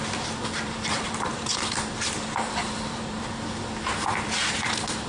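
Soft paper rustles and light taps as the pages of a picture book are handled and turned, a few short scattered sounds over a faint steady hum.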